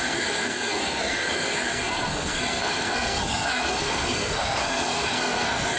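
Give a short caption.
Diesel-hauled passenger train passing close by.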